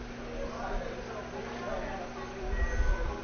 Av. Paulista - Bela Vista, São Paulo - SP, 01310-200, Brazil - Starbucks Coffee - São Paulo
Gravação ambiente do Starbucks da Avenida Paulista numa manhã de dia de semana.
Gravação feita por: Luca, Luccas, Bianca e Rafael
Aparelho usado: Tascam DR-40